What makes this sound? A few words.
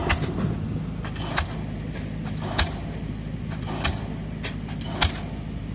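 pile driver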